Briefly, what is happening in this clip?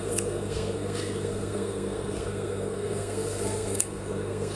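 Scissors cutting through cotton fabric in scattered snips, trimming a sewn seam allowance, over a steady low hum.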